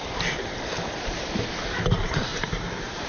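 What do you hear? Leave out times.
River rapids rushing and splashing around a canoe running whitewater, with wind buffeting the microphone in low gusts.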